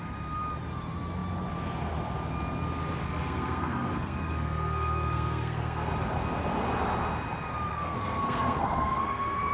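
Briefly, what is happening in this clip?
Fire rescue truck responding with sirens.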